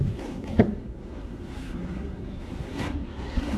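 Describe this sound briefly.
Footsteps and rubbing handling noise from a walking person carrying the phone.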